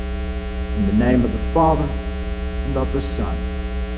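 Steady electrical hum from the sound system or recording chain, one even tone with many overtones, with a few soft spoken syllables about a second in and again around three seconds in.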